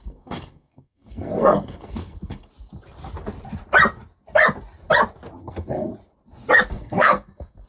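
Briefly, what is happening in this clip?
Pit bulls barking.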